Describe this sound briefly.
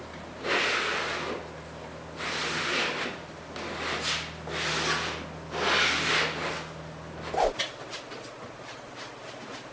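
Pneumatic brad nailer firing into plywood.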